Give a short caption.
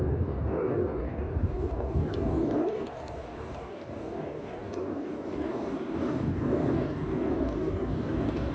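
Steady outdoor traffic noise from a wide multi-lane road, with engines and tyres running continuously.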